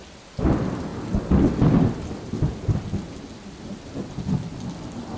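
Thunder rumbling: it breaks in suddenly under half a second in and rolls on, slowly fading, over steady falling rain.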